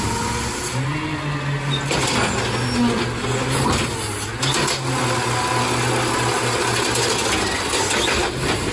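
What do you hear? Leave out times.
Peterbilt 520 automated side-loader garbage truck working its lifting arm: the engine running with pitch changes as it drives the hydraulics, a whine gliding up and down, and repeated knocks and bangs as the arm grabs, lifts and dumps a recycling cart.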